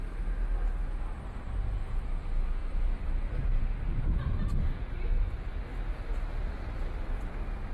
Walking through the old neighborhoods, Traffic Sound, Binaural recording, Zoom H6+ Soundman OKM II
Shanghai, China, 25 November 2013